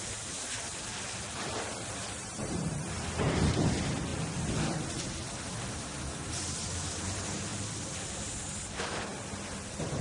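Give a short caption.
Servo hydraulic press running in a noisy workshop: a loud, steady rush of machine noise.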